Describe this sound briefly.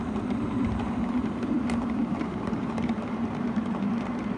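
H0-scale model freight train of tank wagons rolling along the track: a steady running hum with scattered light clicks of the wheels over rail joints and turnouts.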